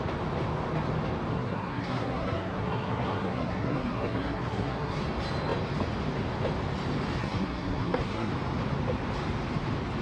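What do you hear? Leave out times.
Freight cars of a mixed freight train rolling past: a steady rumble of steel wheels on rail.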